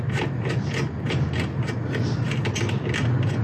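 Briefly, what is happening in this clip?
Hand rivet nut setter being unscrewed from a freshly set stainless steel rivet nut.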